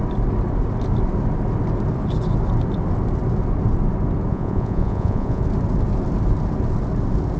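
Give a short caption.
Porsche Taycan Turbo S electric car driving on a wet road.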